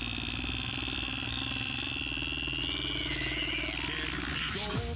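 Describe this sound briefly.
Beatboxer's sustained vocal drone into a cupped handheld microphone.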